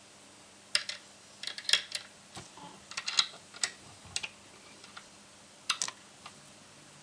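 Fingers handling a jig and its tying materials at a fly-tying vise: a scatter of small sharp clicks and rustles. They start about a second in and die away after about six and a half seconds.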